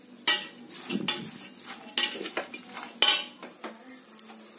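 A metal slotted spatula scraping and clinking against the bottom and sides of an aluminium pressure cooker as sliced onions are stirred and turned, in irregular strokes about every half second to a second. Salt is being mixed into the onions as they sauté.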